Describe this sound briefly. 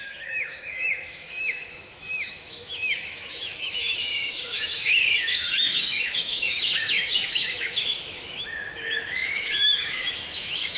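A chorus of many songbirds singing at once, overlapping high chirps and trills that run on without a break.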